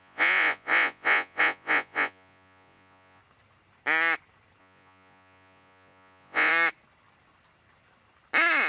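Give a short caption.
Loud, close hen-mallard-style quacking.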